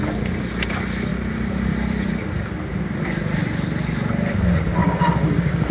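A faint engine running at a distance, a low hum that turns pulsing and grows a little louder over the last couple of seconds.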